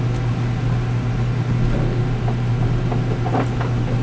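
Steady hum and hiss of a human centrifuge running at its baseline of about 1.5 G between profiles, heard inside the gondola. A faint brief rustle comes a little before the end.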